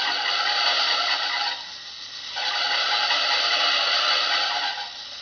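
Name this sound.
fan belt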